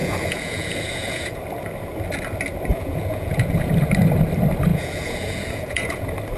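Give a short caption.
Scuba diver breathing through a regulator underwater.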